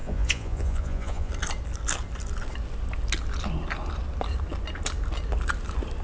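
A person chewing and biting food with irregular crunchy, clicky bites, over a steady low hum.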